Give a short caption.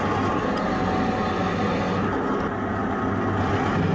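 Light knocks and scrapes as a wooden clock disc is handled and rubbed by hand.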